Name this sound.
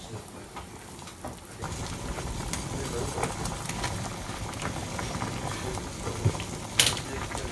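boiling pot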